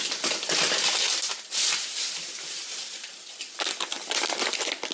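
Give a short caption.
Tarantula shipping packaging being unwrapped by hand: crinkling and tearing in bursts.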